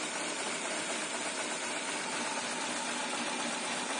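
Peugeot 206 1.1 petrol four-cylinder idling cold, not cleanly, as if it is choking. This is the cold-idle fault that causes its stalling and loss of power, which the owner puts partly down to a failing MAP (intake air pressure) sensor.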